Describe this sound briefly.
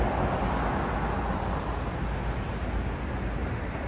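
Road traffic at a city intersection: a steady wash of tyre and engine noise.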